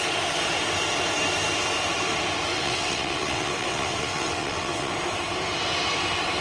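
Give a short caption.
Jet engines of a departing Boeing airliner at takeoff power.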